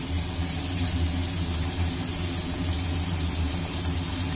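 Potato-and-semolina dough pieces deep-frying in a kadhai of hot oil with a steady sizzle, over a steady low hum.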